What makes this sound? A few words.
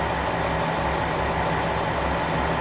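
diesel train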